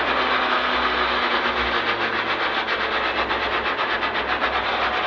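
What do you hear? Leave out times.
Mini WRC rally car heard from inside the cabin, its engine running at low revs with a steady note and a fast, even rhythmic clatter, as the car rolls on gently just past the stage finish.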